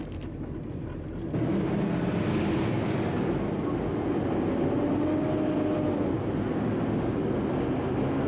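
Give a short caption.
Inside a Peterbilt semi-truck's cab while driving.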